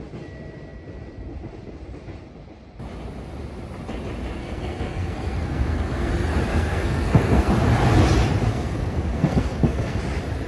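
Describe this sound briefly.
JR Freight EF210 electric locomotive hauling container flatcars through a station.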